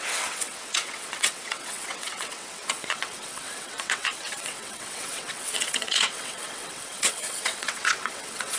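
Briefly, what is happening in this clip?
Plastic clicks and rattles of a LEGO brick-built gun being handled and its parts worked by hand. Sharp clicks are scattered throughout.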